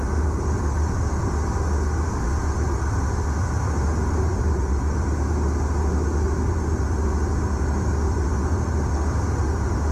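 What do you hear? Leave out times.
Cabin noise of a Bombardier Q400 turboprop during landing and rollout, heard at a window seat beside the engine: a loud, steady low drone from the six-bladed propeller, mixed with engine and airflow noise.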